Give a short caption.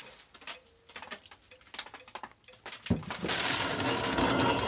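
Dry corn husks rustling and tearing as ears of maize are husked by hand, with a few dull knocks.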